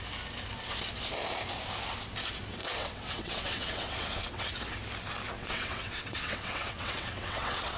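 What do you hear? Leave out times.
Fingers crushing and poking into a disc of green floral foam.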